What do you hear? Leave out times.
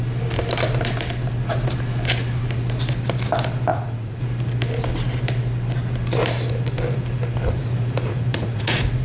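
Hands handling a scored mango cheek and a cooked lobster shell on a wooden board: scattered soft squishes, light clicks and scrapes.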